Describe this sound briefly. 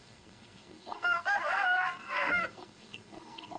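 A brood of Aseel chicks peeping without pause, a stream of short, high, falling cheeps.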